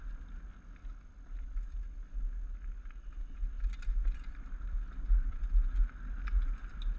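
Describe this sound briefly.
Mountain bike descending fast on a gravel forest trail: tyre noise over loose stones with scattered rattles and clicks from the bike, under heavy wind buffeting on the microphone.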